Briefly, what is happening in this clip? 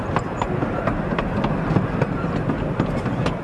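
Miniature railway train under way, heard from an open passenger carriage.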